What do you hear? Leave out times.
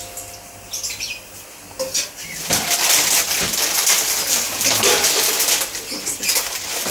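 Metal spatula scraping and knocking against a wok as pieces of pork in a little sauce are scooped out.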